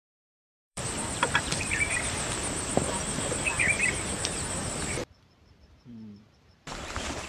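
Outdoor countryside ambience with a steady, high, pulsing insect trill and a few short bird chirps. It starts about a second in and drops out for about a second and a half past the middle before returning.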